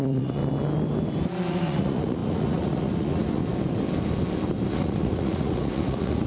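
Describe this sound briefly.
DJI Phantom 2 quadcopter's electric motors and propellers, heard close up from the drone's onboard camera: a loud, steady buzzing hum whose pitch dips and rises several times as the motors change speed in flight.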